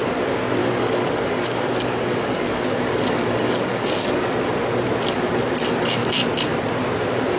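Scattered light metallic clicks and ticks from the small parts of a ratchet being handled, a few louder ones about five and a half seconds in, over a steady low background hum.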